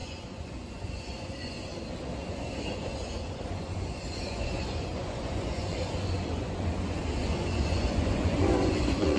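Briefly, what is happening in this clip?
Two diesel freight trains running through at speed on adjacent tracks. The first, an autorack train, swells to its loudest as its locomotives pass.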